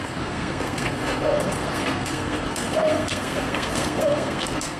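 Eating by hand from plates: chewing and lip-smacking with scattered light clicks, and a few brief faint whine-like sounds.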